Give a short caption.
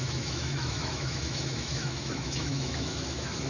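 A shower running: a steady hiss of falling water over a low rumble.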